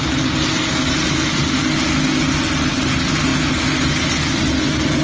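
Steady rushing hiss with a low rumble from a pot of stuffed milkfish (bangus) steaming on the stove.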